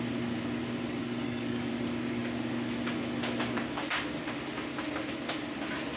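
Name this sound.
hum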